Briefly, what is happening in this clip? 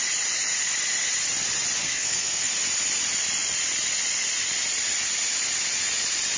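Electric drill with a masonry bit boring into a cement wall, running steadily and loudly.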